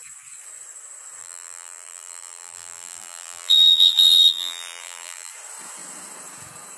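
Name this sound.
cricket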